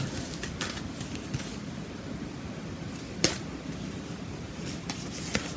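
Mostly near silence, broken by a few brief, faint rustles and taps of handmade paper cards being handled, the clearest about three seconds in.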